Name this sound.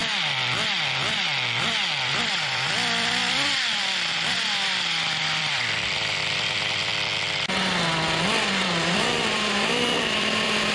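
RC nitro engine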